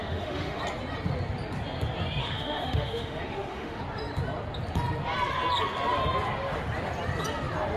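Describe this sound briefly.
Indoor volleyball being played in a big echoing hall: the ball is struck again and again with sharp slaps, over a steady din of players' and spectators' voices from the surrounding courts.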